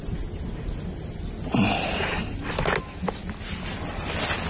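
Insects trilling steadily at a high pitch, over grass rustling and a few sharp knocks as someone pushes through tall grass and reeds on foot.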